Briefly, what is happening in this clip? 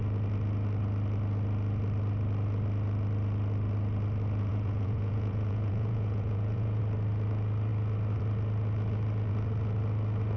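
Kawasaki KLR650's single-cylinder four-stroke engine running at a steady cruise, a constant low hum that holds the same pitch, with wind and road rush over it.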